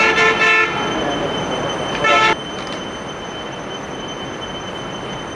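Piglets squealing loudly in two short bouts, a broken run of calls under half a second in and a shorter one about two seconds in, over a steady background noise.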